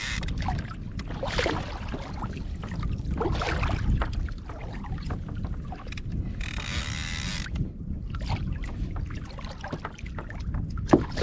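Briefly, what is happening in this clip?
Sea water sloshing and lapping against a fishing kayak's hull, with a steady low rumble of wind and water on the microphone. Small knocks and clicks come and go throughout.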